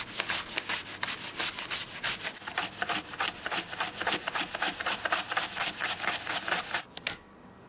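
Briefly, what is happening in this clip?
Onion being sliced on a handheld mandoline slicer: a few scattered knocks.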